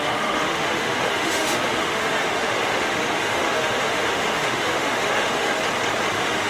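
Steady engine and traffic noise from stopped trucks idling on the road. A vehicle's reversing alarm beeps once, about half a second in.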